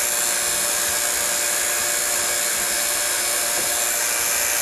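Refrigerant vacuum pump running steadily, a constant hum with a hiss on top, as it pulls a deep vacuum on a mini-split's line set down to about 100 microns.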